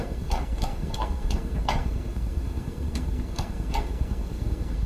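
Battery spot welder firing as its foot pedal is pressed, with the welding pen held on a lithium cell: about ten sharp clicks at uneven intervals over a steady low hum.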